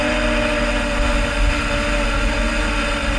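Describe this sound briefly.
DJI Phantom 3 Professional quadcopter's propellers buzzing in flight, a steady multi-tone hum whose pitch drifts as the drone manoeuvres.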